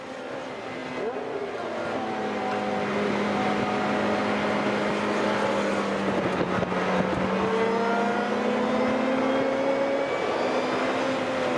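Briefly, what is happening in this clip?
2007 Lotus Exige S's supercharged four-cylinder engine under hard driving on a race track, heard from inside the cabin, its pitch rising and falling repeatedly.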